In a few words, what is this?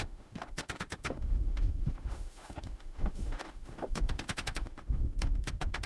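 construction work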